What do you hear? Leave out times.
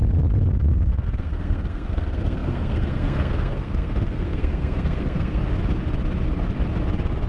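Car under way, heard from inside the cabin: a steady low rumble of engine and road noise.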